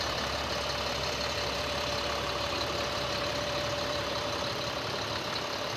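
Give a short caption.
A 2005 GMC C7500 box truck's engine idling steadily, with a faint steady whine over the rumble.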